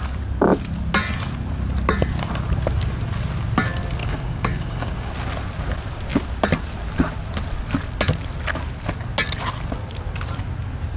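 Wooden spatula stirring and tossing squid, shrimp and glass noodles in salad sauce in a stainless steel bowl: wet squelching and scraping, with irregular sharp knocks about once a second as the spatula hits the bowl.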